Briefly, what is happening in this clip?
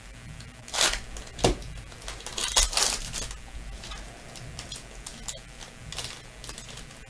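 Foil wrapper of a Topps Series 1 baseball card pack being torn open and crinkled by gloved hands.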